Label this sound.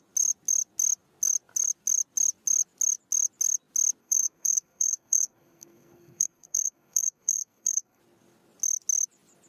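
cricket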